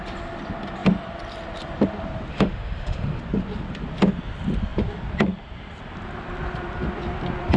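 Sharp clicks and knocks, roughly one a second, from scrap metal being pried off a double-sided fishing magnet and from a plastic trash can's swing lid being pushed, over a low rumble of handling noise.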